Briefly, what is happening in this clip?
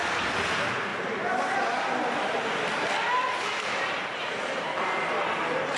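Ice hockey game in an arena: overlapping shouts and calls from players and spectators, with knocks of sticks and puck on the ice and boards.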